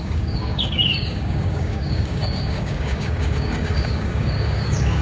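Small birds chirping in short, high calls every half second or so, with a stronger call about a second in, over a low steady background rumble.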